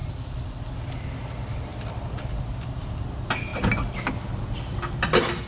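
Drive shaft of a Suzuki Every 4x4 being worked free from under the van by hand: a few metallic clicks and short squeaks from about three seconds in, then loud knocks near the end as the shaft comes out. A steady low hum runs underneath.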